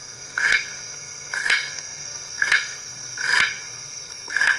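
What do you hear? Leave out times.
Large kitchen knife chopping on a wooden cutting board.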